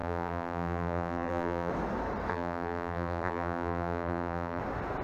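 Steady din of a busy airport check-in hall, a dense rumble with no clear voices, broken by two faint clicks about halfway through.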